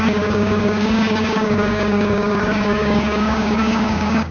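Electric random orbital sander running steadily as it sands carved wood, a pitched motor hum that cuts off abruptly near the end.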